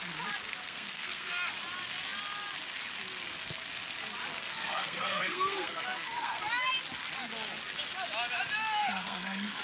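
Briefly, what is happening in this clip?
Scattered, indistinct calls and shouts from players and spectators across a soccer field, over a steady hiss of rain.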